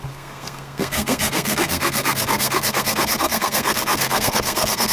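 Hand-held folding pruning saw cutting through a thin green sapling trunk: a rapid, even rasping of quick back-and-forth strokes, starting about a second in.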